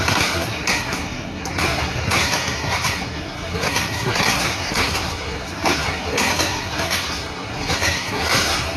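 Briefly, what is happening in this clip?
Pakistan Railways passenger coaches rolling past: wheels clicking over the rail joints on top of a steady rumble.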